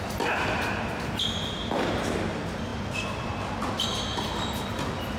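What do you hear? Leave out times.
Tennis ball struck by racquets and bouncing on a hard court during doubles rallies.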